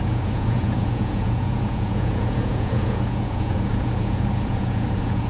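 Steady low hum of background room noise, with no distinct events.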